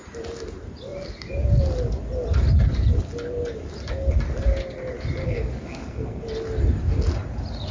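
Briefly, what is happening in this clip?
A pigeon cooing: a long run of short, low, slightly rising-and-falling coos repeated at an even pace.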